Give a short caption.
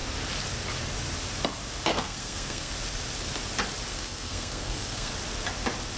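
Pork belly (samgyeopsal) and aged kimchi sizzling on a hot griddle plate.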